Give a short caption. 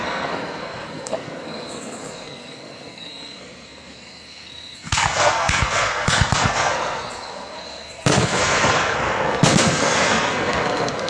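Aerial fireworks going off.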